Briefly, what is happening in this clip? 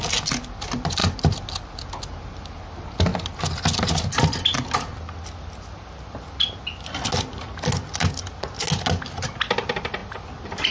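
Java sparrows in a wire cage making rapid, irregular clicks and taps in clusters, like beaks and feet knocking on the cage.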